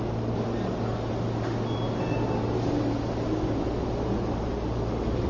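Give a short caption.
Electric subway train pulling into an underground platform and braking to a stop. Its motor whine falls steadily in pitch as it slows, over a constant low rumble and hum.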